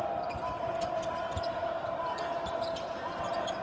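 Basketball being dribbled on a hardwood court, heard as scattered thuds over arena crowd noise with a steady tone running underneath.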